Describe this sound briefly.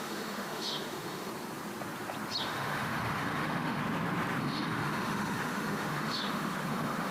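Young chicks peeping.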